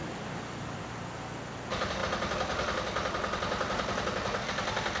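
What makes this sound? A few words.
tanker truck pump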